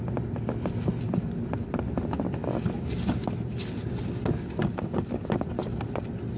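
Irregular clicks, taps and knocks of hands working at the rubber coolant hoses and their fittings on a 2005 VW Beetle's engine coolant flange, the sharpest knock about four seconds in, over a low steady hum.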